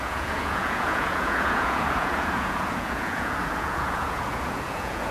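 Distant jet aircraft engine noise over a low rumble, swelling in the first couple of seconds and easing off after.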